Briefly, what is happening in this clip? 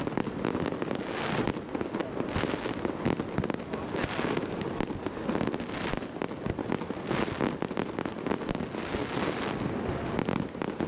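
Aerial display fireworks going off in a dense, continuous barrage: many loud bangs in quick succession with no pause.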